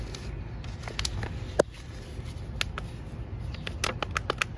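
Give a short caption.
Plant pots and potting soil being handled: a few sharp plastic clicks.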